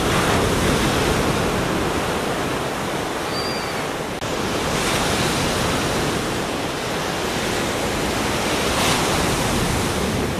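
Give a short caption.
Ocean surf.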